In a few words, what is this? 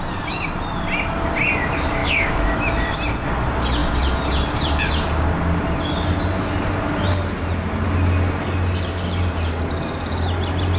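birds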